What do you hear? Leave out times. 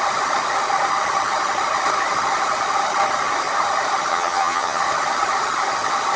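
Electric heat gun blowing hot air: a steady rush of air with a fan whine.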